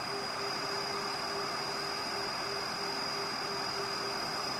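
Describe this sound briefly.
Boeing 747 freighter's four turbofan engines at low taxi power: a steady rushing jet noise with a high whine that drifts slightly in pitch.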